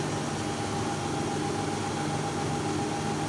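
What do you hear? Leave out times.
Daco SI350 label inspection slitter rewinder starting up.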